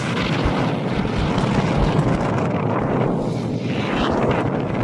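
Strong wind blowing across the microphone: a steady rushing with an uneven low rumble of gusts.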